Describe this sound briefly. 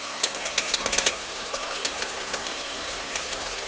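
Clicking and ratcheting of a hand tube squeezer wringing out a tube of paprika-tomato paste.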